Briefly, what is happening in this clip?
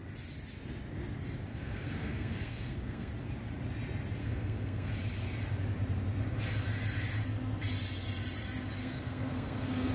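Double-stack intermodal railcars rolling past on a superelevated curve, their wheels squealing again and again over a steady rumble and clatter.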